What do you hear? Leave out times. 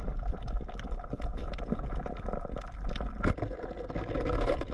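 Muffled underwater sound from a camera in a waterproof housing: water gurgling and sloshing over a continuous low rumble, rising and falling in loudness.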